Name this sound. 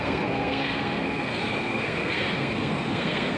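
subway train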